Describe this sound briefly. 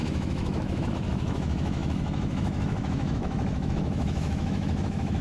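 A boat's engine running steadily at close range, a loud, even low drone with no change in speed.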